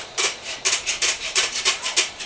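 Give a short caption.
Wire stucco lath being handled and cut with snips: a run of quick crinkly metal clicks and rattles.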